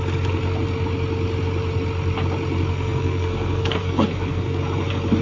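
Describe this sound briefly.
Diesel engines of a JCB 3DX backhoe loader and farm tractors running steadily.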